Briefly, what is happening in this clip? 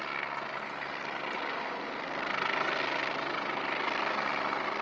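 Air ambulance helicopter flying in toward the listener, its engine and rotor noise steady in pitch and growing louder as it approaches.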